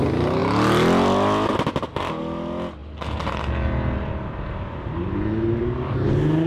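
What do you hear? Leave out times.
Several V8 performance cars accelerating hard one after another, their engine notes rising steeply through the revs: an Audi RS6 Avant.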